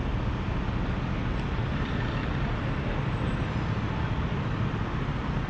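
Downtown street traffic noise: a steady, even rumble of vehicle engines, heaviest in the low end.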